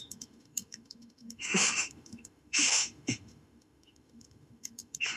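Three short breathy exhalations close to a headset microphone, about one and a half, two and a half and five seconds in, with faint scattered clicks between them.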